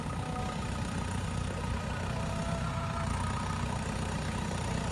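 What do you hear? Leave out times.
JCB backhoe loader's diesel engine running as it works the backhoe arm.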